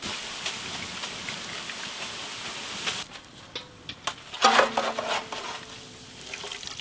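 Sev dough sizzling as it drops into hot oil for frying. About four and a half seconds in, a steel strainer strikes the metal frying vessel with a ringing clang, followed by light scraping and taps as the fried strands are lifted from the oil.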